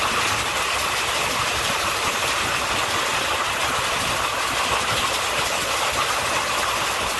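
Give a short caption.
Passenger train running at speed: a steady rush of wheels on the rails and wind past an open coach window, unchanging throughout.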